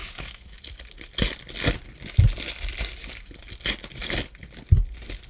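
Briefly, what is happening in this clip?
Foil trading-card pack wrappers crinkling and tearing as packs are ripped open and handled.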